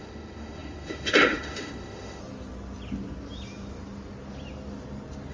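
A steel disc harrow blade is set onto the stacked gang with a light click, then lands with one sharp metallic clank and a brief rattle about a second in. A small bird chirps again and again in the background.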